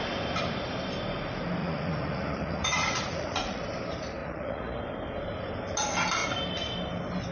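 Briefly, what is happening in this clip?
Metal spoon clinking against a small metal pot and a wok as oil is ladled into the wok: about seven sharp clinks, some in quick pairs, over a steady faint hiss.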